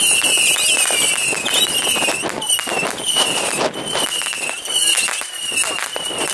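New Year's Eve firecrackers and fireworks going off: a dense, irregular run of sharp bangs and cracks, with short high whistles that recur about twice a second.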